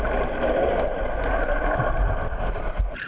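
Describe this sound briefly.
Seawater slapping and splashing around a camera at the surface.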